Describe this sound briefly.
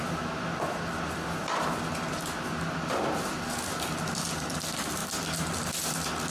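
Plastic-wrapped Panini Court Kings trading-card packs and their box being handled.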